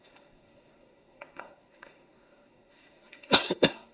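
A man coughs, two quick harsh bursts about three and a half seconds in, after a faint short sound in an otherwise quiet small room.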